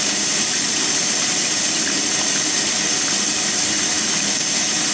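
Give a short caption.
Water pouring down the spillway of a Lego model dam: a steady, hissy rush of splashing water with a few faint ticks.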